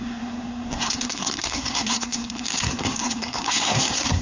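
Irregular light clicks and rustles of foil-wrapped trading card packs and cards being handled, with a hand rummaging among the packs in a cardboard display box, over a faint steady hum.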